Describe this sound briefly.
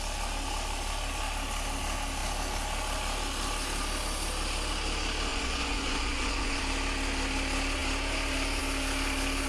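Truck engine running steadily while driving the hydraulics of a Palfinger SPK23500 knuckle-boom crane as the boom unfolds and lifts.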